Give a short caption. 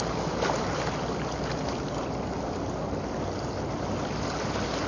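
Steady seaside ambience.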